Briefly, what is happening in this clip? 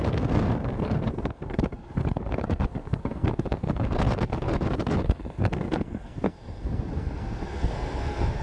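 Suburban train running on the rails, heard from inside a carriage at an open window: wheels clattering over rail joints under a steady rumble.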